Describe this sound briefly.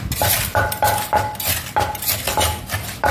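Wooden pestle pounding in a clay mortar while a metal spoon clinks and scrapes against the bowl, working papaya salad together.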